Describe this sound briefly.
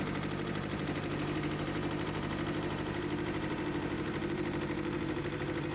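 Mitsubishi MT372 compact tractor's two-cylinder diesel engine running steadily at a low idle.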